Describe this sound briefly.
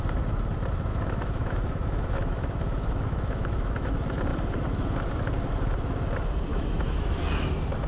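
Motorbike engine running steadily at cruising speed, buried under heavy wind rumble on the microphone.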